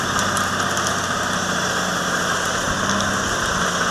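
Heavy earthmoving machine's diesel engine idling, a steady mechanical noise with a low hum that holds level throughout.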